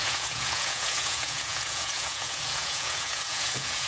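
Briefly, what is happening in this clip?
Squid rings frying in oil in a nonstick wok: a steady sizzle, with a spatula stirring through them and knocking softly against the pan now and then. The squid are giving off a lot of water into the oil as they fry.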